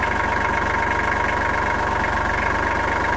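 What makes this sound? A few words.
tractor engine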